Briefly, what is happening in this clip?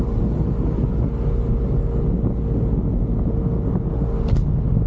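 Wind rushing over the camera microphone while riding a Yamaha Aerox 155 scooter.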